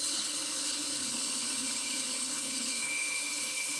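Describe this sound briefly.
Power drill running steadily, spinning a homemade rust-cleaning tool inside a rusty tube to scour the rust out of its bore.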